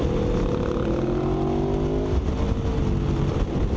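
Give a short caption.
Aprilia Tuono V4 1100 RR's V4 engine under hard riding, its pitch climbing under acceleration and dropping back on the throttle again and again through a run of bends. Wind rush on the microphone runs underneath.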